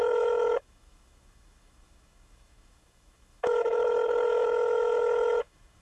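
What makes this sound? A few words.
telephone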